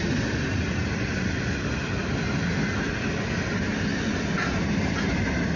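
Grain hopper wagons of a freight train rolling past: a steady rumble of wheels on rail. Near the end come three short, sharp, high-pitched metallic squeals.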